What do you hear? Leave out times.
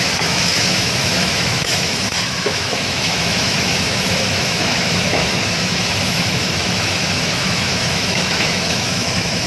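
Food sizzling steadily on a hot flat steel teppanyaki griddle.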